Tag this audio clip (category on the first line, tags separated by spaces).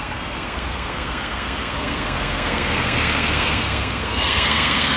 Sound effects > Vehicles
automobile car outside vehicle